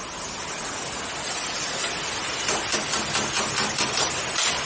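A quick run of sharp clicks, about five a second for a second and a half, then one louder click, over a steady hiss: tools at work on a metal frame.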